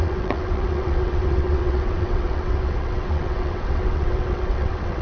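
Airbus A330 on its landing roll down the runway, heard from the cockpit: a steady low rumble of the tyres and engines with a constant hum over it, and one sharp click about half a second in.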